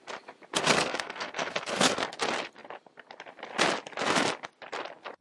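Marker and eraser working on a whiteboard: a run of irregular scratchy rubbing strokes that stop shortly before the end.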